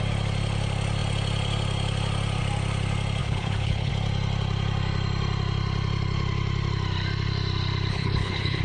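Yamaha MT-09's inline three-cylinder engine idling steadily through its stock exhaust, then blipped on the throttle a couple of times near the end, the pitch sweeping up and down with each rev.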